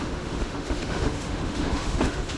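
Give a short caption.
Electric mountain bike ridden over rocky, leaf-strewn singletrack: tyres crunching over leaves and stones, and the bike rattling and clicking over the rocks, with a steady low hum through most of it.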